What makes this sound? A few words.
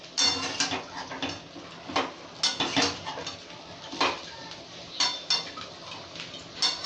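spatula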